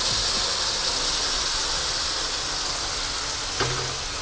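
Hot water poured into an iron kadhai of fried potatoes and peas in hot oil, bursting into a steady steam hiss that eases slowly. A small knock near the end.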